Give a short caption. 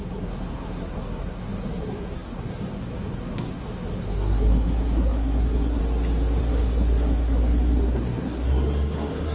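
Crane engine running steadily while a log section hangs from its cable.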